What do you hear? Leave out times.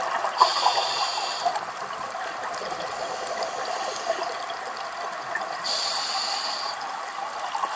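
A scuba diver breathing through a regulator underwater.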